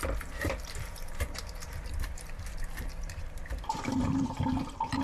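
Water splashing and draining as a bowl of rinsed, salted eggplant slices is tipped out into a stainless-steel colander in a sink.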